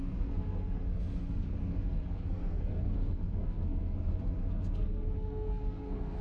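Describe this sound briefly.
Liebherr R926 crawler excavator's diesel engine and hydraulics running steadily, heard from inside the cab.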